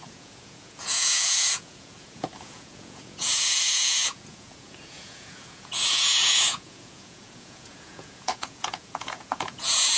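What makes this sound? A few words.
barn owl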